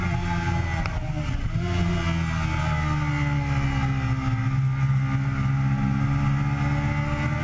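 Yamaha sport bike's engine heard from on board at track speed. Its note falls as the bike slows for a corner, stays low and steady through the turn, then rises again as the throttle opens near the end.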